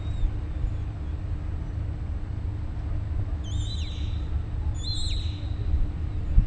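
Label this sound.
whistle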